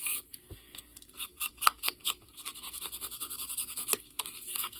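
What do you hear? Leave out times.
Foam ink blending tool with a wooden handle scrubbing ink onto the edges of a paper card.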